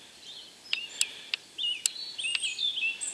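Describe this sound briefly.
Small birds chirping.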